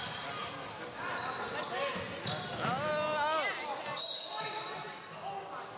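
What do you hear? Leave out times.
Basketball game in a gym: players and spectators shouting and calling out across the echoing hall, with the ball bouncing on the court.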